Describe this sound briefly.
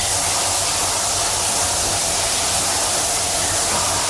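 Shower running: a steady hiss of water spraying from a shower head.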